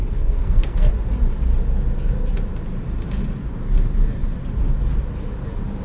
Suvorovs'kyi district, Odessa, Odessa Oblast, Ukraine - Tram ride through industrial zone
16 August 2016